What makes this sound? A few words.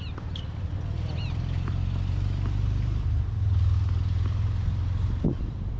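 outdoor ambience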